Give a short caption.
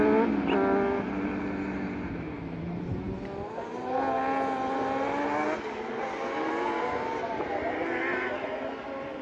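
Several kart-cross buggies with high-revving motorcycle engines racing together.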